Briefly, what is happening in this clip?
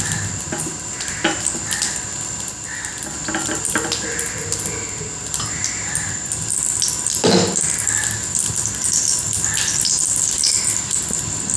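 Butter melting in a hot pan on a gas stove, crackling and popping faintly with scattered small ticks.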